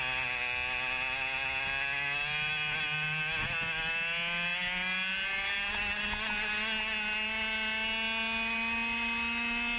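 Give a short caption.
Racing kart's two-stroke engine under full throttle.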